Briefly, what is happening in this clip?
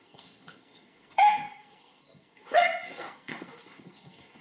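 Dogs playing in a house.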